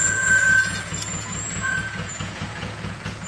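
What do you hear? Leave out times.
Diesel engine of a light dump truck running as the truck creeps along a rough dirt track.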